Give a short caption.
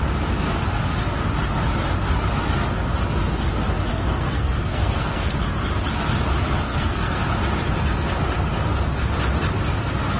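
Freight train of steel coal hopper wagons rolling past close by: a steady rumble of wheels on the rails, with a scatter of faint clicks.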